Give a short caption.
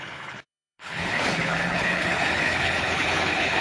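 Massey Ferguson 385 tractor's diesel engine running under heavy load as it strains on a tow chain to pull a stuck, loaded sugarcane trolley, hard enough to lift the tractor's front wheels.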